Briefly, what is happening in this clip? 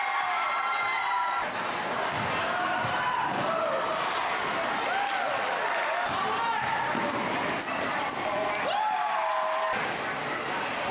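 A basketball game on a hardwood gym floor: a ball being dribbled and bounced, and sneakers squeaking in short high chirps. Voices and shouts from players and crowd run underneath throughout, echoing in the large hall.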